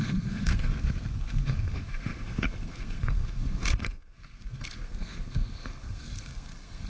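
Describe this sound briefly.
Wind and water noise on a body-worn camera's microphone beside the sea, with a few sharp handling knocks.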